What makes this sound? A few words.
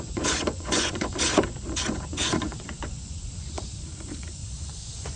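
ratchet wrench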